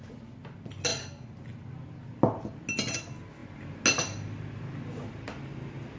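Metal cutlery clinking against a glass plate and the tabletop as utensils are moved aside: a single clink, a duller knock, a quick run of clinks, then two loud ones.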